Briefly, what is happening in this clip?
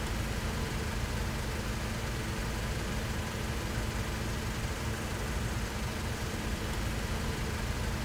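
Car engine idling: a steady low rumble with a faint hum.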